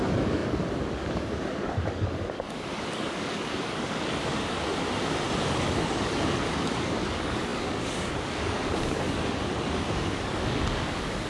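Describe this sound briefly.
Sea surf washing and swirling against shoreline rocks, swelling and ebbing in slow surges.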